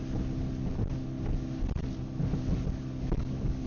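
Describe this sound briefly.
Motorboat engine running at speed with a steady drone, with wind buffeting the microphone and frequent knocks and splashes as the hull runs through the waves.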